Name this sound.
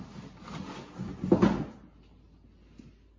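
plastic bag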